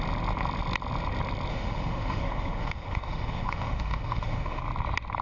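A vehicle's engine running as it drives slowly over dirt, with steady wind and road noise and several sharp knocks, about a second in, around three seconds in and about five seconds in.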